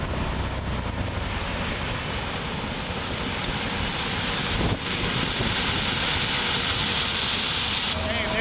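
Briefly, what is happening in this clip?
Combine harvester running steadily, with wind on the microphone.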